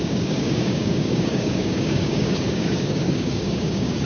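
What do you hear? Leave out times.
Steady rushing noise of a fast, swirling river current, an even low rush with no break.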